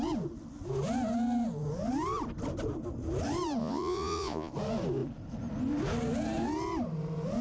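5-inch FPV quadcopter's brushless motors and propellers whining, heard from the craft itself. The pitch rises and falls sharply and repeatedly as the throttle is punched and let off through turns, with brief drops near half a second in and again about halfway.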